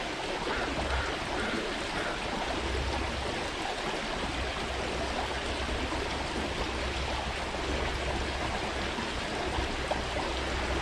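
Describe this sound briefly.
Small forest creek flowing over a shallow stony bed: a steady rush of running water, with a low rumble that comes and goes underneath.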